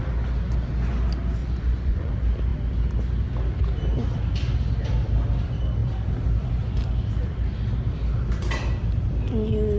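Handling noise from a hand-held phone as its holder walks: a steady low rumble with scattered faint knocks. Faint voices sound in the background.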